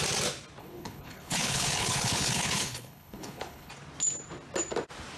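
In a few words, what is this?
impact wrench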